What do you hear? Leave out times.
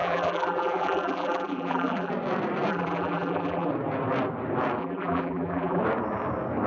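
Rocket engine firing at liftoff.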